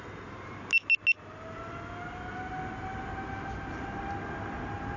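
Steady jet airliner noise of a Boeing 777-300ER, its GE90 engines whining and rising slowly in pitch. About a second in, three short, sharp high-pitched beeps sound close together and are the loudest thing heard.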